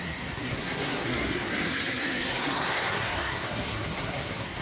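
Car driving through heavy rain: a steady rush of tyres on the wet road and wind against the car, with a low rumble. It swells briefly about two seconds in.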